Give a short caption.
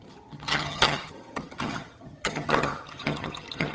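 Single-serve coffee maker brewing into a glass cup.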